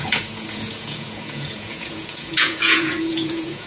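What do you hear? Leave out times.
Sliced onions sizzling steadily in hot oil in a metal pot.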